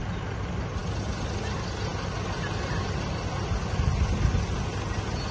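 Steady low rumble of vehicle traffic, swelling briefly about four seconds in.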